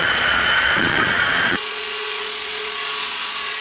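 Angle grinder running on the top of an aluminum box-section stanchion: a steady whine with hiss. In the first couple of seconds a different, higher steady whine is heard, and it gives way abruptly to the grinder.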